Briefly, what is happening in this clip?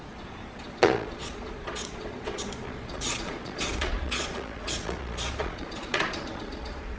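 Ratcheting torque wrench clicking in quick short strokes as it tightens a clamp bolt on the filter module.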